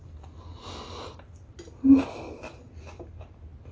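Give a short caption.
Soft close-up chewing of a bread sandwich, with many small wet mouth clicks, and a few louder breaths.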